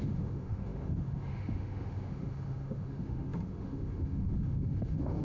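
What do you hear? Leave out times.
Boat engine running with a steady low drone, with wind buffeting the microphone.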